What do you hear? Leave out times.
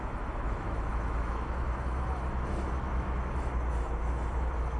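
Heavy tractor-trailer trucks hauling lowbed trailers with excavator parts drive past close by, with a steady, loud low engine rumble and road noise.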